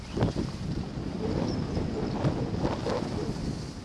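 Wind buffeting a body-worn camera's microphone during a downhill ski run, an uneven rushing noise, with the scrape of skis on snow.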